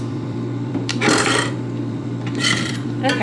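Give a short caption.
Kitchen prep sounds.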